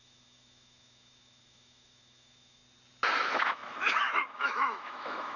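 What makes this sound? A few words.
cough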